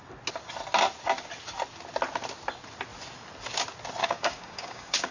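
Hard plastic battery cover of a Jetson Bolt Pro e-bike being handled and pressed into place on the frame: a run of irregular plastic clicks and knocks, the sharpest about a second in and near the end.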